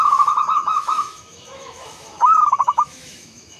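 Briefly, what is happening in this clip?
Zebra dove (perkutut) cooing.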